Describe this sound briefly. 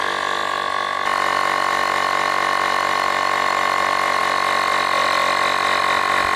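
Portable electric tyre inflator.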